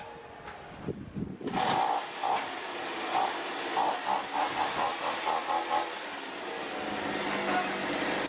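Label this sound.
leaf blower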